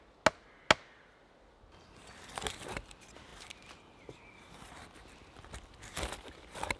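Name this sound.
knife batoning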